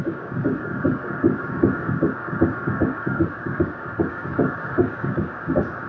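Pulsed-wave Doppler ultrasound audio of a fetal heartbeat at about 13 weeks' gestation: rapid, even whooshing pulses, about three a second, over a steady hiss.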